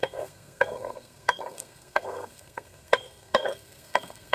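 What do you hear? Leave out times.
Beaten egg frying as a thin omelette in a nonstick pan, sizzling.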